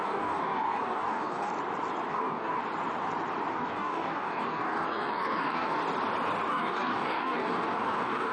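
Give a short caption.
News helicopter flying overhead at a distance, heard as a steady wash of noise blended with city traffic.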